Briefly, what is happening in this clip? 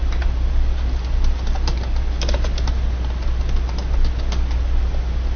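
Computer keyboard typing.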